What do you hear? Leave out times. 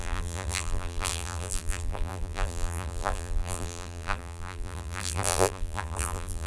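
A person chewing and eating rice and curry by hand, with wet mouth sounds and many short smacks and clicks.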